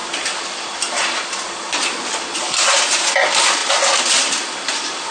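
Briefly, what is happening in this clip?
Baked wraps being picked off a metal baking tray by a gloved hand and set down on a wooden board: scattered light scrapes and clinks on the tray.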